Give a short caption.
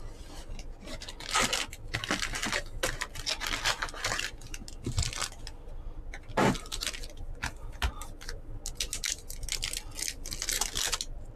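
Trading-card box and its pack wrapping being torn open and the cards handled: a run of irregular tearing, crinkling and rustling, with a few sharper rips.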